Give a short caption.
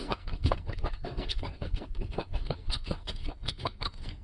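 Close-miked eating sounds: steady wet chewing and lip smacks.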